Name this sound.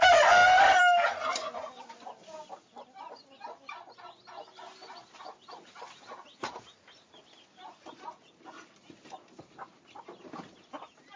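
rooster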